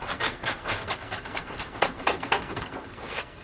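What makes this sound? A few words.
ratchet wrench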